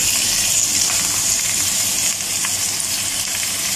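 Pork trotters and sliced shallots sizzling steadily in oil in a nonstick pan as they are sautéed, with a few faint ticks.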